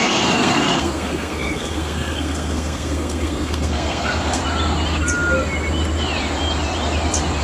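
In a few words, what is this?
water, train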